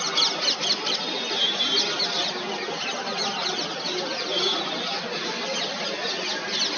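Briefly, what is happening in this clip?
Small birds chirping and twittering continuously in a busy chorus of short, high-pitched calls, over a steady background din.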